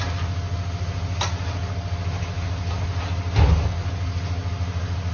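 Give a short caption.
Steady low hum throughout.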